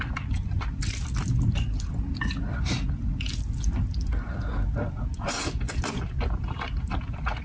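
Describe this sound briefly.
Close-miked slurping and chewing of saucy noodles: wet sucking and smacking with many quick clicks, over a steady low rumble.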